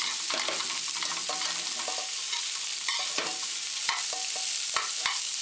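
Chicken pieces frying in oil in a metal wok, a steady sizzle, with a metal spatula scraping and knocking against the pan as it is stirred.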